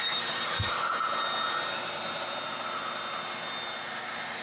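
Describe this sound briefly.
Prolux wet/dry garage vac running on suction, a steady airy rush with a thin high whine, while its brush tool is scrubbed over car floor-mat carpet.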